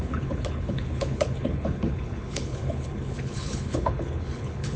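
A paintbrush being rinsed in a plastic cup of water, making light, irregular taps and clicks against the cup as the blue acrylic paint is washed out of it.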